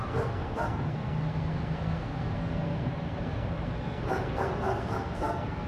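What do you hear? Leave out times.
A dog barking in short runs of barks, over a steady low rumble.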